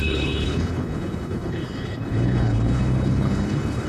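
Road traffic: motor vehicle engines running with a steady low drone that grows louder about two seconds in. A brief high-pitched tone sounds at the very start.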